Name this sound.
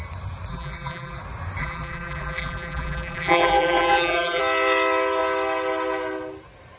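train horn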